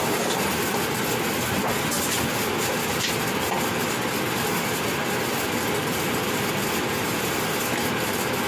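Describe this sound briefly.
Scattered sharp knocks and clanks of tools and a workpiece being handled and set on a workbench, over a steady low background hum.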